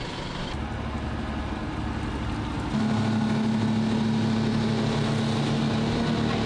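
Speedboat's twin outboard motors running at speed, a steady engine drone over the rush of water from the wake. The sound shifts abruptly about half a second in and gets louder about two and a half seconds in.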